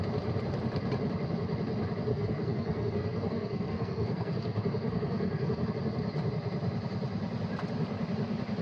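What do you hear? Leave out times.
Battery-powered ride-on miniature locomotive running steadily along the track: a continuous rolling rumble from the wheels on the rails and the electric drive, with a faint steady hum on top.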